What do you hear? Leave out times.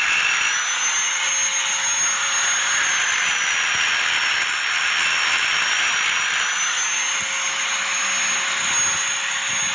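Electric angle grinder spinning up and grinding the inner surface of a worn motorcycle brake drum, with sparks flying. It gives a loud, steady whine over scraping metal, and the pitch sags slightly and recovers several times as the disc is pressed in.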